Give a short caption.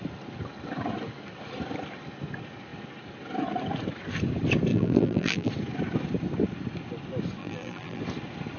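Wind buffeting the microphone and small waves slapping a skiff's hull, with low, indistinct voices now and then.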